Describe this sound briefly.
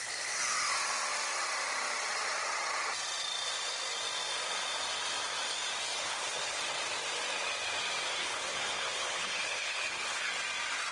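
JPT 21-volt cordless angle grinder with a cut-off wheel cutting through a metal rod, a loud, steady grinding hiss.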